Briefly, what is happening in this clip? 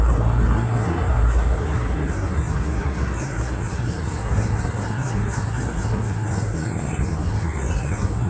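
Outdoor ambience of a town: a steady low background hum.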